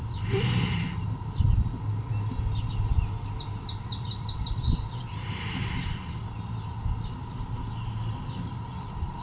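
Hen wood duck hissing twice on her nest, two breathy hisses about five seconds apart, each under a second long: a defensive threat at the intruder in the nest box.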